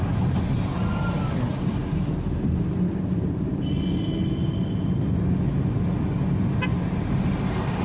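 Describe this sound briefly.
Steady engine and road noise heard from inside a small petrol car driving in city traffic.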